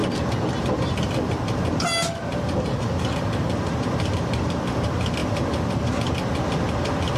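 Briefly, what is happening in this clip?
Steady running noise of an FS E.656 electric locomotive hauling a train along the track.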